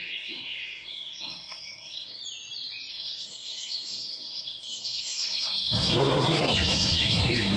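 Birds chirping and singing in the background. About six seconds in, a louder, deeper sound from a wildebeest herd cuts in suddenly.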